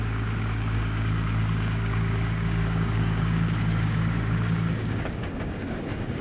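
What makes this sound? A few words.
tractor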